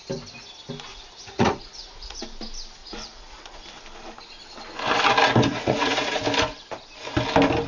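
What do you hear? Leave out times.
Large hollow bamboo tubes knocking and clattering as they are handled and set against rock.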